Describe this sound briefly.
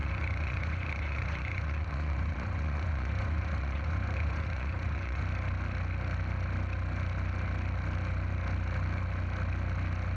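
Motorboat engine running steadily at cruising speed, with the rush of water and wind as the boat moves.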